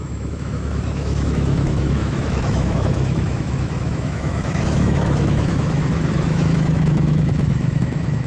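Low engine hum of a passing motor vehicle over a steady outdoor hiss, swelling over several seconds and easing off near the end.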